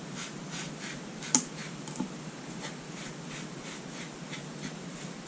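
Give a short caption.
A small sponge rubbed back and forth over gilding flakes on double-sided tape, burnishing them down.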